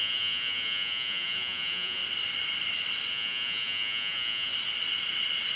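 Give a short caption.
Steady chorus of insects: a continuous, even, high-pitched drone, with faint quick chirps above it now and then.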